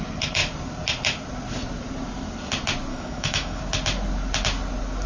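Plastic keypad buttons of a Baofeng 5RH Pro handheld radio clicking as a frequency is keyed in, about seven presses, most heard as a quick double click of press and release, spaced unevenly.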